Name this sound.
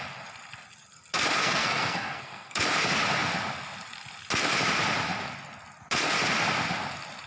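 rifle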